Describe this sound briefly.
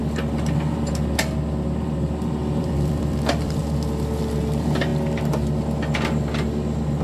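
Yanmar mini excavator's diesel engine running steadily as the machine digs out a ditch, with a few sharp knocks and clanks scattered through.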